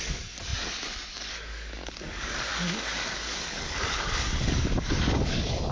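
Wind rushing over the GoPro's microphone while skiing downhill, with the hiss of skis sliding on snow; the low wind rumble grows louder about four seconds in.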